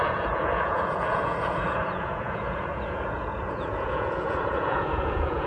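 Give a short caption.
JetCat P250-Pro-S model jet turbine running.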